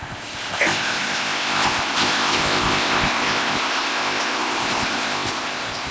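Ocean surf: a wave breaks about half a second in, and its rushing wash builds and then slowly fades.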